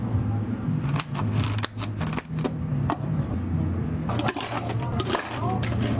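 Plastic drink cups and ice knocking and clicking on a cafe counter as drinks are handled, with a denser clatter of ice cubes tipped from a scoop into a plastic cup near the end, over a steady low hum of cafe equipment.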